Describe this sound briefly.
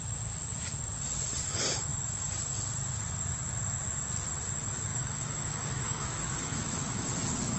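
Steady insect drone in the forest, one thin high tone held without a break, over a low rumble. Two sharp clicks cut through it.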